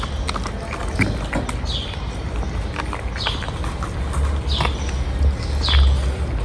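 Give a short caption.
Cats chewing and crunching wet food and dry kibble from plastic tubs, with small clicks throughout.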